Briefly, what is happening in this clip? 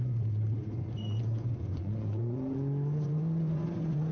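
Volkswagen Golf GTI's four-cylinder engine, heard from inside the cabin, driven hard: the revs climb and drop over and over as it accelerates, shifts gear and lifts off.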